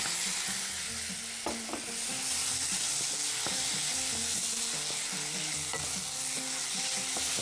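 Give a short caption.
Garlic, tomato paste and freshly added diced tomatoes sizzling in a pot while a wooden spoon stirs them, with light scattered taps of the spoon against the pot.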